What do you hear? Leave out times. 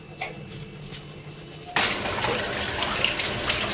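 Tap water running and splashing into a stainless-steel sink as sheep tripe is rinsed under the stream, the splashing swelling and dipping as the tripe is moved.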